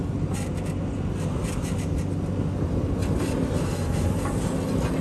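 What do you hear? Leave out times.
Diesel engine of a JCB 3DX backhoe loader running steadily under load, with scattered clicks and knocks from the digging and loading.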